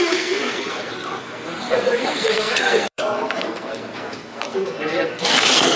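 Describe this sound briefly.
Indistinct chatter of many people in a large hall, over the running of electric Clod Buster-type RC monster trucks driving the course.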